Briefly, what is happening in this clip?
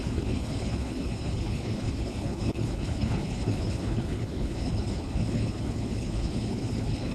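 TIG welding arc burning steadily: a continuous, even hiss over a low rumble.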